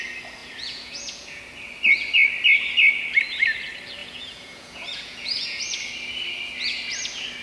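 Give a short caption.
Songbirds chirping and twittering.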